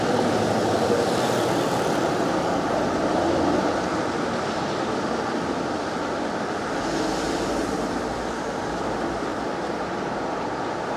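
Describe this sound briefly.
Street traffic: a steady wash of cars on the road.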